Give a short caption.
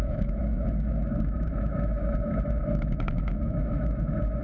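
Steady wind rumble and tyre noise from a mountain bike descending fast on an asphalt road, picked up by a GoPro Hero 3 camera.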